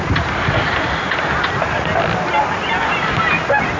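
Geese honking, short scattered calls, with low rumble and sharp knocks from the camcorder being handled.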